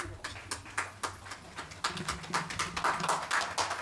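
Thin audience applause: scattered claps at first, growing denser about two seconds in.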